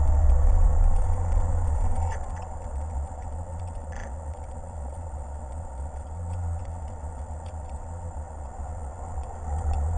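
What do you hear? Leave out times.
Car driving, heard from a GoPro mounted on its hood: engine note over a deep rumble.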